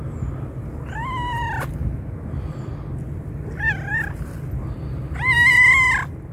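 Black-and-white domestic cat meowing three times, the third meow the longest and loudest. These are the calls of a hungry cat asking for food.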